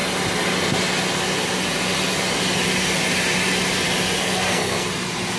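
Pet grooming blow dryer blowing air through its hose and nozzle: a steady rushing hiss.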